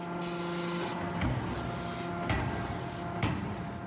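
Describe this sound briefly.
80 kJ CNC hydraulic die forging hammer striking a hot billet.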